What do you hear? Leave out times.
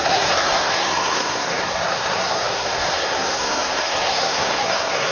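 A turbine helicopter running close by.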